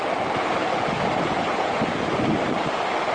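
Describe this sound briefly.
Steady, even rushing noise with faint soft knocks in the low end.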